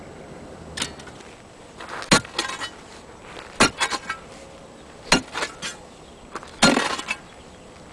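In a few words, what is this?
digging bar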